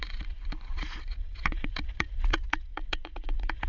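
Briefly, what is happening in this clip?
Mountain bike rolling fast down a dry, loose gravel trail: a steady rumble of wind on the microphone, with tyres crunching over stones and the bike rattling and clicking.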